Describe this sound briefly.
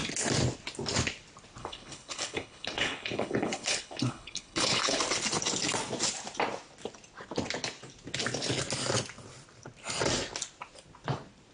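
Utility knife cutting through packing tape and cardboard on a shipping carton, in scratchy strokes with knocks and rustles between.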